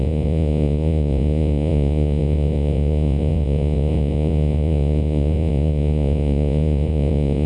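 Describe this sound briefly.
Cessna 152's four-cylinder Lycoming O-235 engine and propeller droning steadily in flight, heard from inside the cabin.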